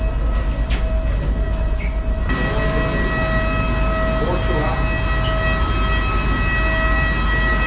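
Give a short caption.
Steady rumble and high, even whine of a parked Airbus A320 and its gate machinery, heard from the boarding bridge.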